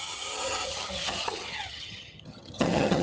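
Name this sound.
power saw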